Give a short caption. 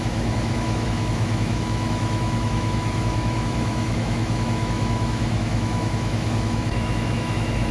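Industrial front-loading washing machine of a glove-washing line running, a steady low hum with a steady higher whine over it.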